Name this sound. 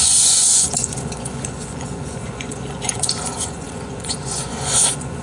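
noodle slurping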